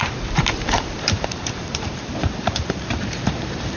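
A horse trotting around a dirt round pen: a quick, uneven series of hoofbeats, sharpest in the first second or two and fainter after.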